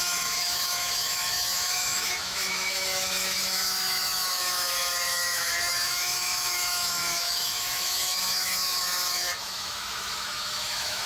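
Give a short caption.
Corded electric drill running under load as its bit bores a hole through a small steel plate, the motor's whine wavering in pitch as the bit bites.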